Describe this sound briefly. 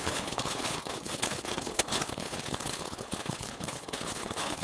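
Fireworks going off right over the microphone.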